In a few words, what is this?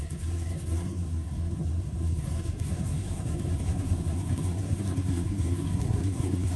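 truck engine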